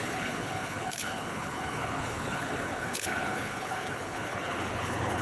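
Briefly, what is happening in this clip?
Two stationary electric commuter trains of the Ohmi Railway humming steadily at a station, broken by two sharp clicks and a fainter one.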